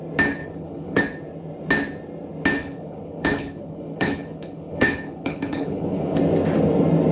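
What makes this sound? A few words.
hammer on anvil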